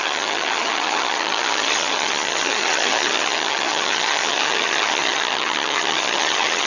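Loud, steady rush of a flooded river's fast, muddy current.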